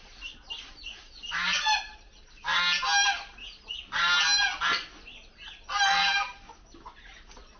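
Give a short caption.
Domestic poultry calling.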